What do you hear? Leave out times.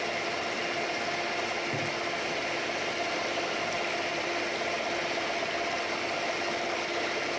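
Electric stand mixer running at a constant speed, its motor humming steadily as the beater whisks liquid cake batter in a stainless-steel bowl.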